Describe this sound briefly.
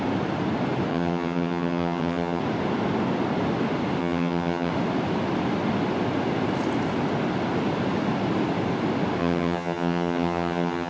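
Heavy ocean surf breaking, a steady low rushing noise of whitewater with no pauses.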